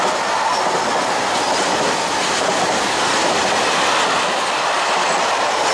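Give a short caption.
Freight train of covered wagons rolling past: a steady loud rumble of wheels on rail with clickety-clack over the rail joints and a faint high squeal from the wheels.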